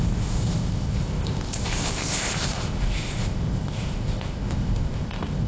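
Printed paper chart sheets rustling as they are laid out on a desk, followed by a few light separate taps of fingers on the paper, over a faint steady low hum.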